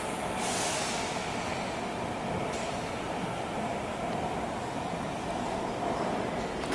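MARTA rapid-transit train pulling out of the underground platform and running off into the tunnel: a steady rumble of wheels on rail with a constant hum under it, and two short hissing bursts, about half a second in and near the end.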